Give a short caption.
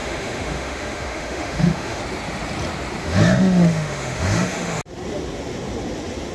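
Steady rush of the swollen Ganga flowing fast.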